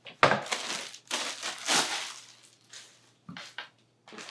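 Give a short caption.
Plastic packaging and bubble wrap crinkling and rustling as cart parts are pulled out and unwrapped, in several bouts with short pauses between them.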